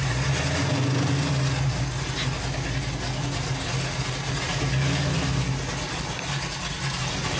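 Pontiac 455 V8 with a Quadrajet carburettor and Pypes Violator exhaust running at a steady idle as the car creeps along, heard from inside the cabin.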